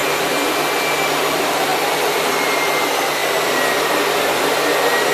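Steady mechanical background noise: a constant airy hiss with a low hum and a faint steady whine, unchanging throughout.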